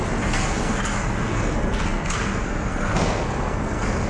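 Hockey sticks, puck and skates clacking and knocking in a scramble at the net, about one sharp knock a second over a steady rush of rink noise.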